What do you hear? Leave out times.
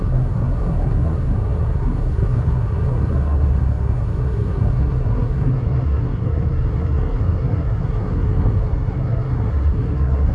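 A vehicle engine running steadily, a continuous low rumble.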